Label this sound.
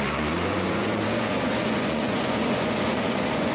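tractor engine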